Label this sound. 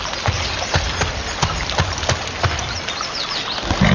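horse hooves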